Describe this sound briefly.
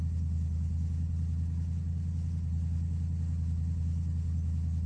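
Ford V8 engine with a four-barrel carburettor and the air cleaner off, running at a steady fast idle.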